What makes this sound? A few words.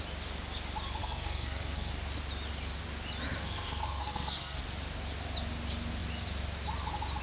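chicken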